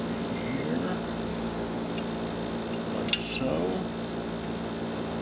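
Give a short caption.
A steady machine hum of several pitched tones runs throughout.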